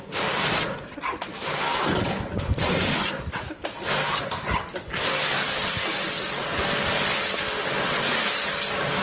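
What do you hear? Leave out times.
Pressure washer jet hissing in repeated on-off bursts, spraying against wet concrete and a dog's snapping mouth.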